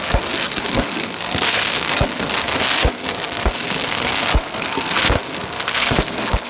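Aerial fireworks show: about a dozen sharp bangs from shells bursting, one every half second to a second, over a steady crackling hiss of sparks that is thickest in the middle.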